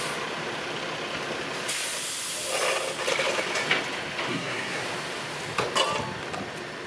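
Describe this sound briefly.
Heavy diesel engines of a dump truck and a backhoe running steadily.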